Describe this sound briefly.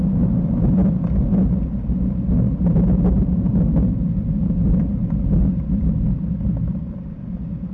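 Thunder.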